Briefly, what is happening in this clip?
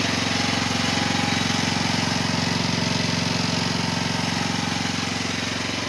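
Small engine of an AGT Industrial H15 mini excavator running steadily.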